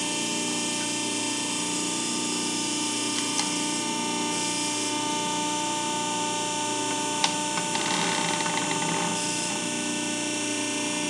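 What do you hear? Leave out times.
Electric motor and hydraulic pump of a press brake's power unit running with a steady hum of several tones, with a few sharp clicks scattered through.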